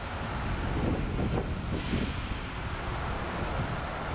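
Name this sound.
vehicle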